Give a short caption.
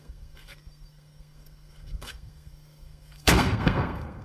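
A 20 mm breech-loading cannon fires a 3 oz charge of FFF black powder with a steel projectile.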